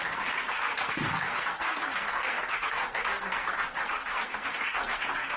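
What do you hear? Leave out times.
Audience applauding.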